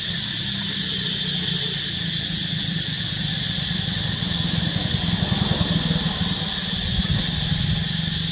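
A steady high-pitched hiss over a low hum, growing louder and more uneven for a couple of seconds about halfway through.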